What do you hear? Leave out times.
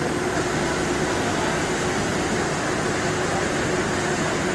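Steady drone of idling diesel coach buses, engines and air conditioning running, with a faint constant hum over an even rumble.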